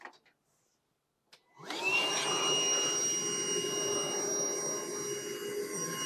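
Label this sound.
vacuum cleaner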